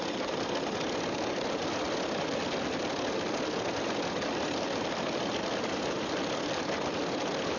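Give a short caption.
Motors of a LEGO Technic amphibious RC tracked vehicle running steadily, a dense even noise, picked up by an action camera mounted on the vehicle.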